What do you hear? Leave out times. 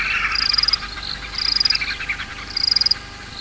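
Evening chorus of frogs and insects.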